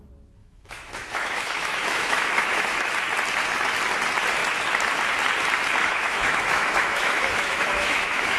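The last chord of a grand piano dies away, then audience applause starts about half a second in and continues steadily.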